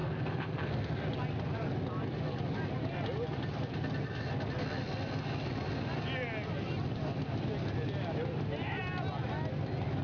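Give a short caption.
Drag-racing engine running steadily.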